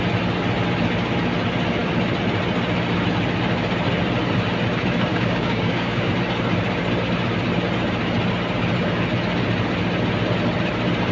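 Small rubber-roll rice mill running steadily while milling rice: an even machine drone with a continuous hiss of grain, unchanging throughout.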